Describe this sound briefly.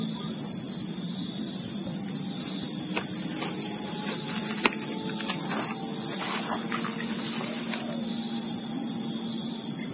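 Steady high-pitched drone of an insect chorus.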